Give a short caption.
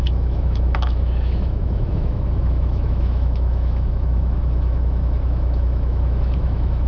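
Boat engine running steadily, a constant low drone.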